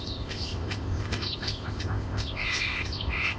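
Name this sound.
bird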